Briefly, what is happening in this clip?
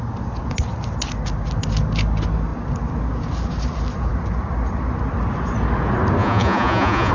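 Small metal clicks and light scraping as the knurled knob and parts of a motorcycle fuel tap are handled and fitted by hand.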